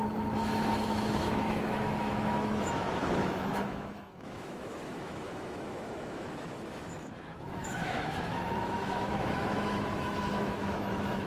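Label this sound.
drift car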